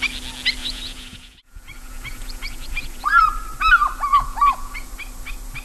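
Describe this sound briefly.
Wild birds calling in the African bush: many short, rapid repeated chirps and trills, with a steady low hum beneath.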